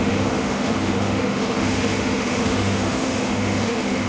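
Old drill press motor running steadily with a hum, spinning a ZAZ-965 starter part while abrasive cloth is held against its copper surface, adding a continuous hiss of polishing.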